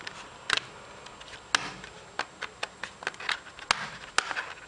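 Plastic RAM compartment cover being pressed onto the underside of an Asus Eee PC netbook: a string of irregular sharp clicks and taps as it is fitted and snapped into place.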